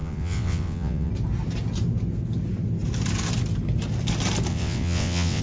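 Steady low hum of a shop's background with light clicks and rattles, then from about halfway a rustling crinkle of plastic snack packaging being handled.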